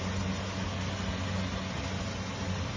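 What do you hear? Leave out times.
Kubota DC70 combine harvester running steadily as it works through ripe rice: a constant low engine hum with machinery noise over it.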